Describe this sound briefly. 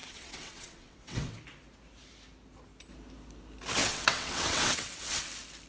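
Kitchen handling sounds: clinks and knocks of utensils and dishes.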